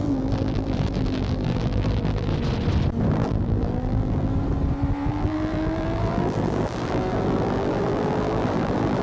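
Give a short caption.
Superbike engine heard from onboard at speed.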